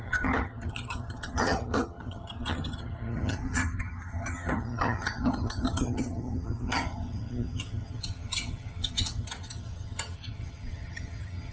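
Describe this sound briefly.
Steel spatulas chopping and scraping ice cream base on the frozen stainless-steel plate of a rolled-ice-cream machine: irregular sharp clicks and taps of metal on metal, with softer scraping.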